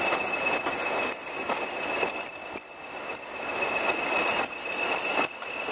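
English Electric Class 20 diesel locomotive running along the line, with a steady high whistle held at one pitch throughout and clicks from the wheels on the rails now and then.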